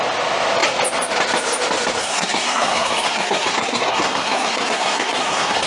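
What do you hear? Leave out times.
Locomotive-hauled passenger train passing close by.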